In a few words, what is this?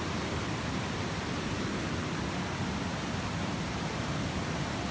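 waterfall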